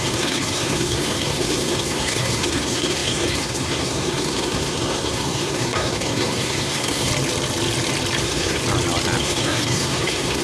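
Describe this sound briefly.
Old Magic Chef top-load washer agitating: the agitator churns and splashes water in the tub over a steady motor hum. Three sharp clicks or knocks come through, near a quarter.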